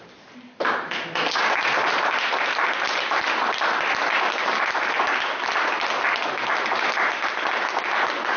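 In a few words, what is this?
audience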